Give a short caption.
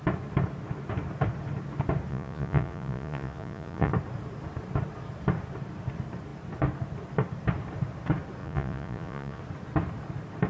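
Distant fireworks shells bursting over the Eiffel Tower.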